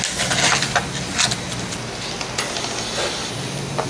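Cup-noodle packaging being handled: the paper lid peeled back and the cup and its packets crinkling, with a few sharp clicks and taps spread through, over a steady low hum.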